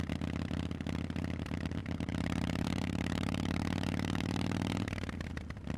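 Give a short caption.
Harley-Davidson Forty-Eight's 1200 cc air-cooled V-twin running loud through Vance and Hines exhausts while riding.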